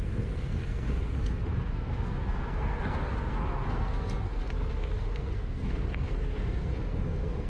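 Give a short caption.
Wind on a bike-mounted action camera's microphone over the steady rumble of a Scott Addict Gravel bike's tyres rolling on a dirt path, with scattered sharp clicks.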